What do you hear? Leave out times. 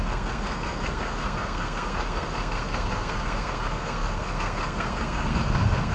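A motor running steadily at idle, a low rumble with a faint even pulsing over it.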